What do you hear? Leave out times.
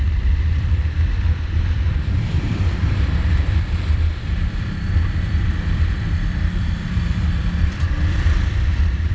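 2015 Ducati Multistrada's V-twin engine running at road speed through bends, its note rising and falling with the throttle, over a steady low wind rumble on the microphone.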